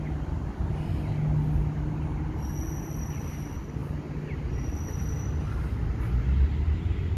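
Steady low rumble of traffic and car engines around a parking lot, with a faint high thin tone heard three times, each lasting about a second or less.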